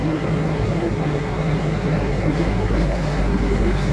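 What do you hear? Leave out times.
Diesel engine of heavy farm machinery running steadily.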